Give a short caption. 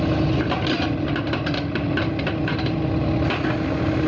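Crawler excavator's diesel engine running steadily with a low hum while the boom and bucket are moved.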